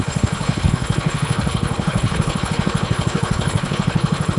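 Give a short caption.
Go-kart's small engine idling with a fast, even putter.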